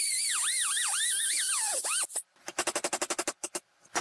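Angle grinder cutting a slit into a seized mower-blade adapter on a lawn mower engine's crankshaft, its whine wavering up and down in pitch as it bites. It stops about two seconds in, and after a short pause comes a fast run of sharp hammer strikes on a chisel, driving the cut adapter off.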